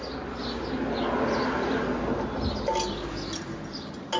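Metal eye-shield bracket being handled and fitted onto a bench grinder's wheel guard: soft handling rustle, then two short metallic clinks, about three seconds in and near the end. Faint bird chirps in the background.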